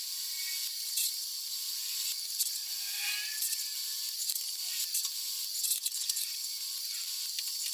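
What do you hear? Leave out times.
Steel metalworking: scattered light metal clicks and taps as steel strips are clamped and TIG-welded, over a steady high hiss.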